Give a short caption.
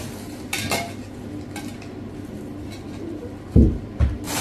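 Dishes and kitchenware being handled: irregular clinking and rustling.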